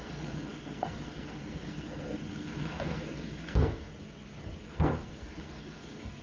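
Light taps, then two sharp knocks about a second apart near the middle, as a small plastic slime container is handled.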